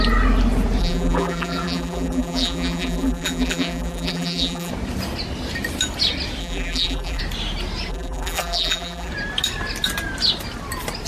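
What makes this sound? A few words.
tableware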